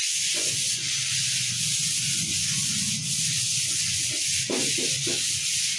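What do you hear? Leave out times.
Cloth duster wiping chalk off a chalkboard: a faint scrubbing hiss in rapid back-and-forth strokes.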